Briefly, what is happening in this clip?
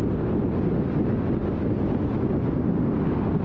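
Car driving at freeway speed: a steady low rumble of tyres on the road.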